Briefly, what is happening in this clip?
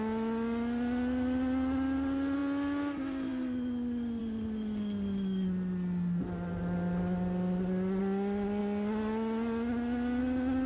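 Legend race car's Yamaha four-cylinder motorcycle engine heard from inside the cockpit at racing speed, its pitch climbing down each straight and dropping sharply when the driver lifts for the turns.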